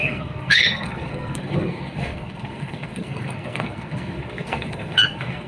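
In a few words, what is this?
parrot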